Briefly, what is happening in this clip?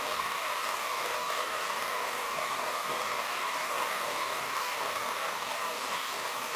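Rushing stream: a steady, even rush of water.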